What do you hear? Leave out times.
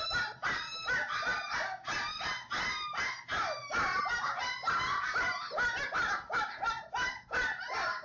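A litter of young puppies yelping and crying all at once, a dense, loud chorus of overlapping high-pitched cries.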